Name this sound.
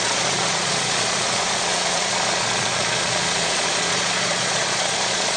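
rock tumbler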